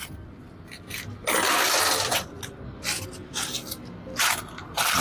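Quarters clinking as they are fed into a coin pusher machine, with many short metallic clicks. Two louder rattles of coins, each about a second long, come about a second in and near the end.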